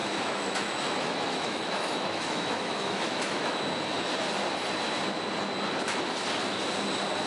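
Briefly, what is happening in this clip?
Steady industrial din of a car body welding shop, with a constant thin high whine and a few faint sharp clicks scattered through.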